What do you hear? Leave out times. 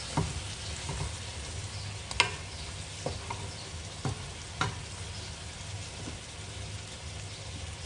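Hamour (grouper) pieces sizzling steadily in a metal pot over fried onions and spices, while a spoon spreading the onion mixture over the fish knocks against the pot several times.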